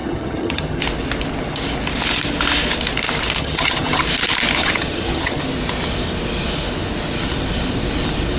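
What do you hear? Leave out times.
Paper being scrunched and crinkled, in short crackling bouts separated by quieter pauses.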